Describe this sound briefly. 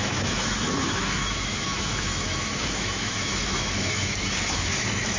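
Steady hum and hiss.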